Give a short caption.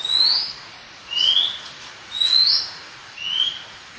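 A bird calling over and over.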